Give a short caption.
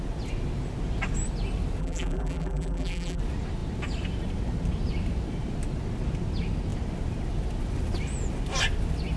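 Backyard birds at a feeding spot giving short, scattered chirps and clicks.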